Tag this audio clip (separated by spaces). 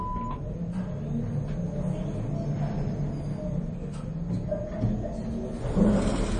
elevator move building lift